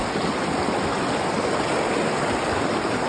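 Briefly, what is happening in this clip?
Rain-swollen creek rushing fast over rocks, a steady loud whitewater rush, with a few brief low thumps scattered through it.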